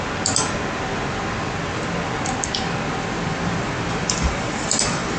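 Computer mouse clicks: a handful of short, sharp clicks spread over a few seconds, some in quick pairs, over faint room hiss.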